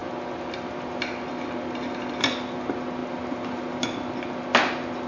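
A handful of light metal clicks and clinks from a nut being fitted on the end of a threaded steel tension rod on an aluminum-tube piggy bank with wooden end plates, about five in all, the loudest near the end. A steady faint hum lies under them.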